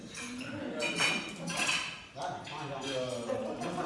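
Knives and forks clinking against plates and glasses, with a couple of sharper clinks about a second and two seconds in, over the chatter of many diners.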